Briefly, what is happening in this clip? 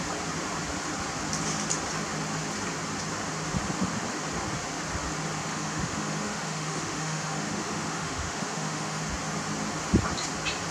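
Steady background room noise, an even hiss with a low hum, broken by a few faint clicks and taps.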